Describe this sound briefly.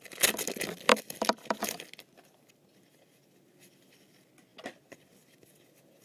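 A 2010 Panini Rookies & Stars trading-card pack being torn open by hand.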